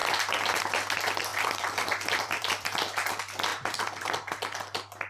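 Applause: a dense patter of clapping that fades out near the end, over a faint steady low hum.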